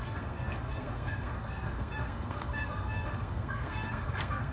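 Geese honking faintly in the distance: many short calls overlapping and repeating throughout. A few sharp taps stand out, from the hen pecking at her feed dish.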